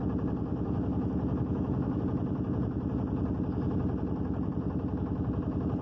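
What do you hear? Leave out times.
Motorboat engine running steadily at an even speed, a fast, regular chug that carries on unbroken.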